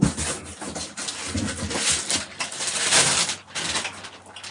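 Rustling and rubbing handling noise, with a few small clicks, as hard plastic CGC comic slabs are picked up and moved about.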